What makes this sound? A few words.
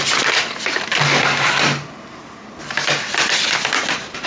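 snack packet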